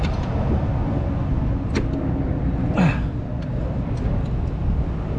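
A few sharp metallic clicks as a cartridge fuse is pushed and worked into a loose spring-clip fuse holder, over a steady low rumble.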